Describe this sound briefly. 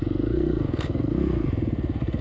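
KTM EXC four-stroke single-cylinder enduro bike engine running on a trail ride, its note rising and falling with the throttle, heard up close from a camera on the bike.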